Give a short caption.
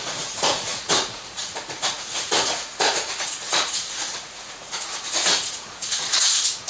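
Cardboard TV box being opened by hand: irregular scraping, rustling and crackling of the box flaps and packaging.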